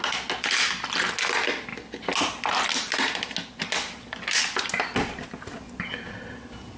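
Thin plastic water bottle crinkling and crackling as it is squeezed in the hand, in quick irregular crackles for about five seconds that end with one sharp crack.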